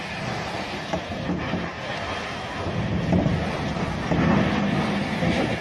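Hurricane wind gusting against the microphone with a low rumble, growing stronger about halfway through.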